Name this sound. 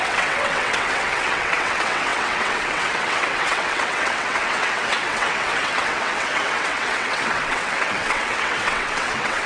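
applause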